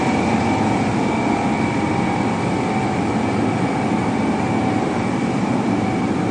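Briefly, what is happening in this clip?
A row of large electric motors driving pumps, all running at once: a loud, steady, noisy mechanical hum with a constant high whine over it.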